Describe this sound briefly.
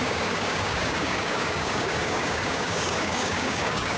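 Shallow rocky brook running over stones: a steady babble of flowing water.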